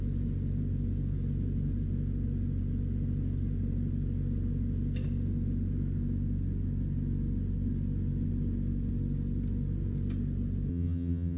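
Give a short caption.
Steady low hum of a running electric motor in refrigeration repair gear.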